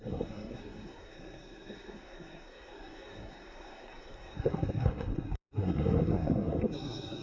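Underwater recording: a gurgling, rumbling wash of water and exhaled air bubbles around a diver's camera, louder in surges past the middle, with a faint steady high whine beneath it. The sound drops out abruptly twice, right at the start and about five and a half seconds in.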